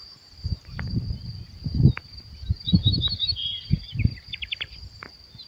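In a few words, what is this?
grasshopper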